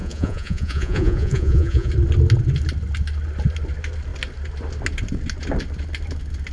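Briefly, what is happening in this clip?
Underwater sound recorded through a camera's waterproof housing.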